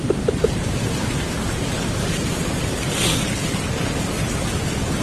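Steady rush of sea surf on the shore, mixed with wind on the microphone; the surf swells a little louder about two and a half seconds in.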